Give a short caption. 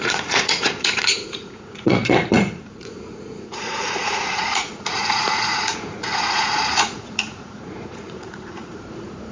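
Handling noises from a Bell & Howell 8429 Super 8 camera and its chrome pistol-grip handle: scattered clicks and taps of metal and plastic parts.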